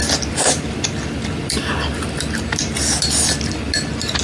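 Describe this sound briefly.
Metal spoon clinking and scraping against a ceramic bowl, many sharp clinks each with a short ring, along with chewing.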